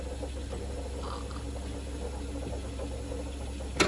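Automatic coffee machine dispensing a milky coffee into a cup, its pump making a steady hum. A single sharp click comes about four seconds in.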